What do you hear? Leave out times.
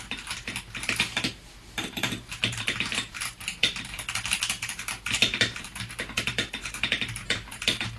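Fast, continuous typing on a stock CMK68 mechanical keyboard with Gateron Silver Pro linear switches: a dense, irregular clatter of keystrokes.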